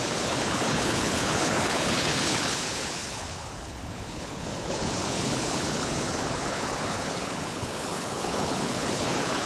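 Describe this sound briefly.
Ocean surf: a steady wash of breaking waves that swells and ebbs slowly several times.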